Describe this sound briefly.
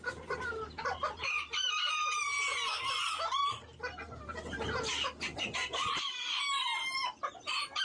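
Roosters crowing again and again, with clucking in between; the calls overlap and follow one another with hardly a pause.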